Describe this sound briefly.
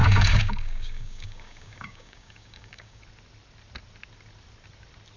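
Yamaha YZ400F four-stroke single-cylinder motocross engine running loud at close range, with several sharp knocks and scrapes as the bike goes down into brush.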